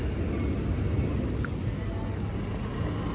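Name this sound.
traffic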